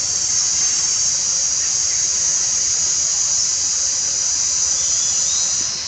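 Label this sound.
insects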